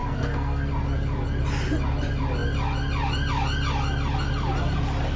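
Emergency-vehicle siren in a fast rising-and-falling yelp, about three cycles a second, muffled as heard from inside a bus over the steady drone of the bus's engine; the siren grows louder in the middle and fades near the end.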